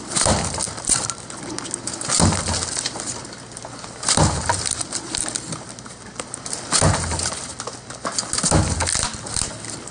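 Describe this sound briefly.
Cold Steel Trail Hawk tomahawk chopping into a dead sapling about 3 inches thick.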